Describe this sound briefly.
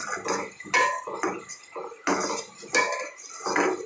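Metal spoon clinking and scraping against a stainless steel pan while stirring milk, in irregular strokes with a few sharper knocks.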